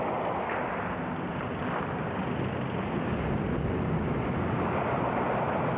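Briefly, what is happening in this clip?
Steady, muffled rumbling noise with no distinct blasts, shots or voices standing out.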